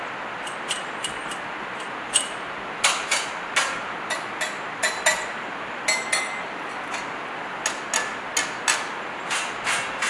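Irregular sharp clicks and knocks of hard objects, sparse at first, then about two to three a second. Some carry a brief high ringing tone. They sit over a steady hiss.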